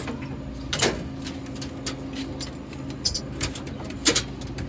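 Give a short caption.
Scattered clicks and light metal knocks as the nuts are worked off and the card reader's sheet-metal mounting plate is pulled out of a vending machine door.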